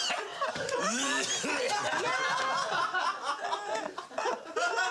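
Several people laughing and exclaiming over one another, with chuckles and snickers.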